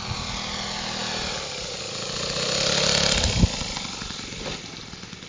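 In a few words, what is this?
model airplane engine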